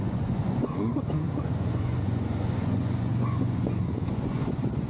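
Honda Rebel 500's parallel-twin engine running at a steady cruising speed, with a steady low hum and wind noise on the microphone.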